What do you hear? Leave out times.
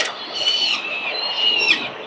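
Peregrine falcon chicks calling to beg for food: repeated short, high, wavering calls in two runs.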